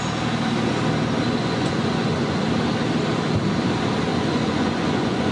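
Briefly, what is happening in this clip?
Fire engine's diesel engine idling steadily.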